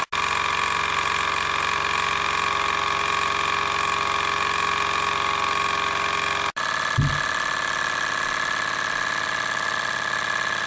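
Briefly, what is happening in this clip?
PM Research Stirling hot-air engine model running, its flywheels, crank and pistons giving a steady mechanical whir.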